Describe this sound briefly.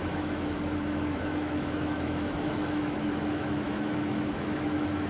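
Diesel engine of a New Holland compact track loader running steadily as it pushes a pulling tractor into a trailer on a tow bar.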